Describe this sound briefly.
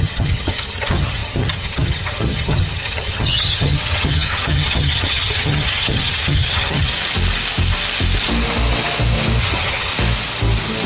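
Cornstarch-coated shrimp deep-frying in hot vegetable oil in a skillet.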